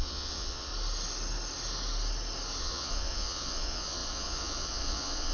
Sound effects > Objects / House appliances
AIRHiss-Blue Snowball Microphone, CU Can, Spray Nicholas Judy TDC
A spray can spraying.
Blue-Snowball, hiss, can, air, Blue-brand, spray